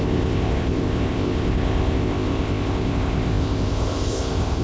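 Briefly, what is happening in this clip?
Helicopter in flight heard from inside the cabin: a loud, steady drone of engine and rotor noise.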